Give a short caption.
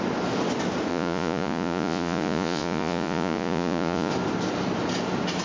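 Steady din of tannery machinery with a constant low hum.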